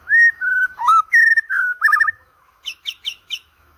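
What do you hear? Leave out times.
White-rumped shama (murai batu) singing loudly, in rapid phrases of whistled, sweeping and chattering notes broken by short pauses.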